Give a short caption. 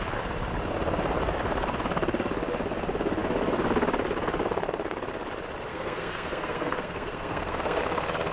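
Sikorsky UH-60M Black Hawk helicopter's main rotor and twin General Electric T700 turboshaft engines running steadily as it hovers low and settles onto the runway. The loudness swells and dips a little.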